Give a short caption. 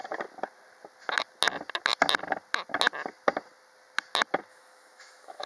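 Handling noise from the camera being zoomed in close.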